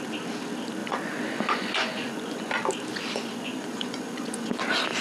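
Metal spoon clinking and scraping on a steel plate while scooping up soft semolina shira, with soft eating sounds between; a dozen or so short, sharp clicks and scrapes at uneven intervals.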